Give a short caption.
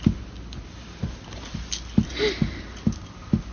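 Light metal jingling and clinking with soft scattered knocks, as a husky in a harness shifts about while a sock is pulled onto its front paw.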